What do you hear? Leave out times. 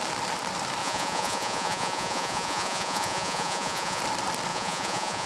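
Steady rain falling on a car's roof and glass, heard from inside the cabin: an even wash of rain with many small drop hits, unchanging throughout.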